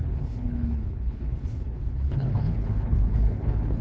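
Steady low rumble of a car driving on a highway, heard from inside the cabin: engine and road noise.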